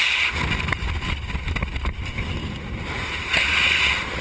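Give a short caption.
Engine and wind noise through the open door of a small high-wing jump plane.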